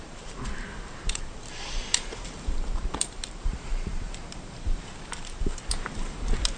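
Irregular small clicks and scuffs of a trad climber moving up a sandstone crack: climbing gear clinking on the harness and hands and shoes on the rock, over a low rumble.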